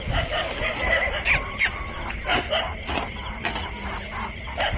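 Wire-mesh rat cage trap clinking and rattling as gloved hands handle it, with two sharp metallic clacks about one and a half seconds in and lighter clicks after, and a few faint short squeaks.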